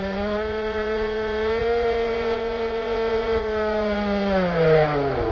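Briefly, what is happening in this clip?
Model Wankel rotary engine running with a spinning propeller and a loose muffler.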